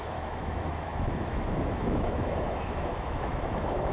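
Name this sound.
wind noise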